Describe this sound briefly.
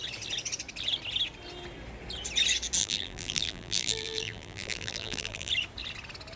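A flock of budgerigars chirping and chattering continuously, with many short overlapping calls.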